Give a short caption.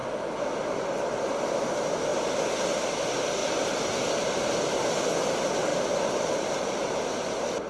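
Steady rushing noise of stormy weather, swelling and easing a few times.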